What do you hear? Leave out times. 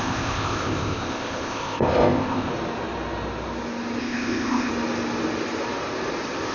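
Robot vacuum cleaner running with a steady motor hum and whir.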